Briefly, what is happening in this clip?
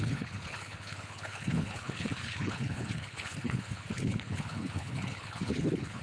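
Shallow water splashing and trickling as a dense mass of small catfish wriggle at the surface of a netted tank, a steady fine crackling hiss. Irregular low rumbles of wind on the microphone run through it.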